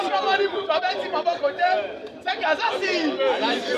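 Speech: a man addressing a crowd, with other voices chattering.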